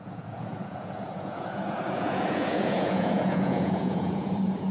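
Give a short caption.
A passing engine-driven vehicle.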